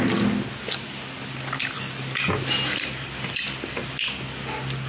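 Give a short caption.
Close-up sounds of a person eating soft paratha and soybean curry with the fingers: wet squishes, chewing and many short mouth clicks and smacks.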